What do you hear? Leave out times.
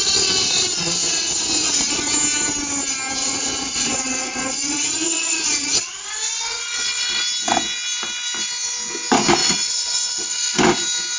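Small abrasive cutoff wheel on a handheld rotary tool cutting through the steel barrels of a double-barrel 12-gauge shotgun. The high whine sags in pitch as the disc bites into the metal and climbs back when it eases off.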